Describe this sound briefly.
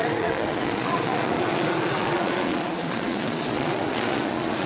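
A field of winged sprint cars with V8 engines running on a dirt oval.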